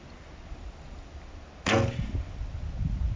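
A heavy-draw wooden bow shot once, about one and a half seconds in: a single sharp release of the string with a short ringing decay.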